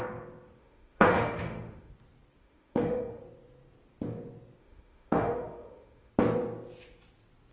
Sound effects > Objects / House appliances
knocking on a glass door with knuckle and finger
Knocking on the glass panels of a shower box. Recorded with Zoom H2.
door, glass, knock, panel, surface